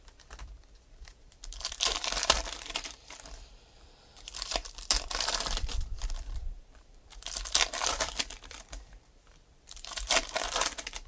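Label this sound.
foil wrapper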